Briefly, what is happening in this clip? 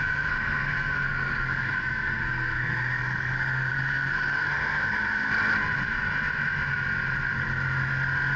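Modified race car's carbureted engine running hard at racing speed, heard close up from the hood.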